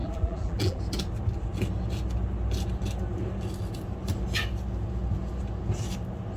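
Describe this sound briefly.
Chef's knife tapping and scraping on a plastic cutting board as raw fish fillets are sliced: irregular light clicks, a few of them sharper, over a steady low room hum.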